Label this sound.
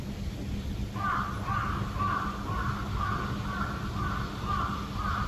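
crow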